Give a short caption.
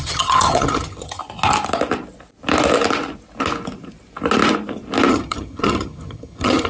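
A lump of Turkestan clay being bitten and chewed.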